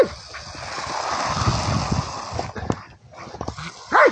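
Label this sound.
dog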